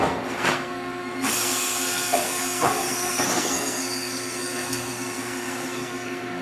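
Eizan Electric Railway Deo 700 series electric railcar standing in the station, its onboard equipment giving a steady hum. A hiss comes in about a second in, with a few light knocks.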